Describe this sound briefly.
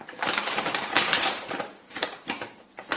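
Plastic pouch of protein powder crinkling and crackling as it is opened and handled and a measuring scoop is filled from it.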